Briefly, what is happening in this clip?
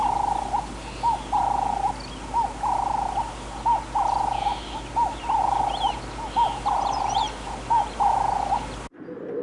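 Pigeons and doves cooing in several spliced clips. First comes low, overlapping cooing.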